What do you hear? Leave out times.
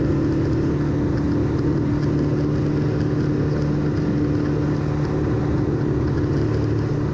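Off-road vehicle engine running at a steady, even pitch while cruising along the trail, under a constant rush of noise.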